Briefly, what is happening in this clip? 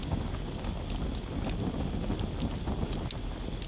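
Wood campfire of split logs burning, with sharp crackles and pops scattered irregularly over a low steady rumble.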